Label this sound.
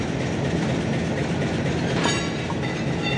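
train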